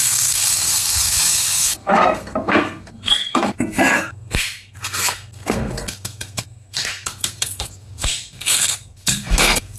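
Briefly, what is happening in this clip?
Kitchen preparation sounds.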